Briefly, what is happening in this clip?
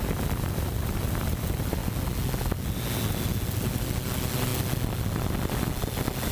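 Multirotor drone's electric motors and propellers whirring steadily, heard from the camera mounted on the drone, with wind on the microphone.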